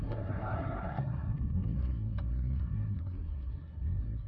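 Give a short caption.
Car tyres squealing through a drift, with the engine running underneath, heard from inside the car.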